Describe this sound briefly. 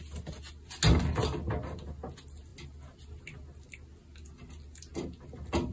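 Toy poodle tugging and chewing at a plaid cloth through a wire playpen: faint, irregular rattling and knocking of the wire mesh panel with rustling of the cloth, plus a few louder knocks.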